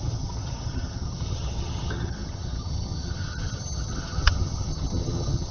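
Wind buffeting the microphone, a low rumble that grows stronger about two-thirds of the way through, over a steady high drone of insects.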